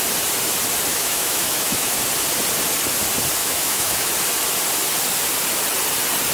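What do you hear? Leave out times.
Steady rushing of a large waterfall, Ōko Falls, a constant even hiss-like wash of falling water with no change in level.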